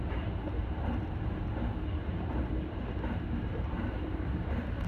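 Tsukuba Express electric commuter train running steadily at speed, heard from inside the front car: even wheel-on-rail and running noise, with one faint click near the end.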